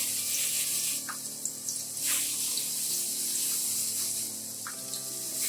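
Starch-coated chicken pieces deep-frying in hot oil in a frying pan for karaage, a loud sizzling hiss that swells several times as more pieces are dropped in by hand. The hiss drops sharply near the end.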